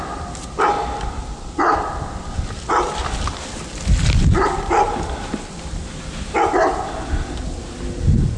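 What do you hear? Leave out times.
Footsteps crunching through dry leaf litter and twigs, with a dog barking and whining at intervals.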